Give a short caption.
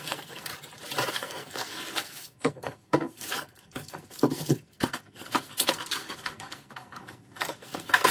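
Unpacking sounds: cardboard box flaps and plastic wrapping rustling, with the knocks and clatters of parts being handled and set down on a wooden workbench.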